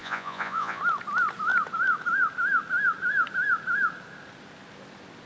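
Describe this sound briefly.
A bird calling.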